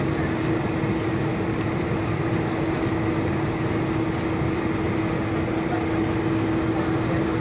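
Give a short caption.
Jet airliner cabin noise while taxiing: the engines run at low power as a steady rumble with a constant hum held on one pitch.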